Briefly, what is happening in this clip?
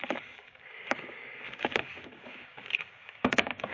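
Handling noise of an electric cord being untangled over plastic packaging: continuous rustling with many small clicks and taps.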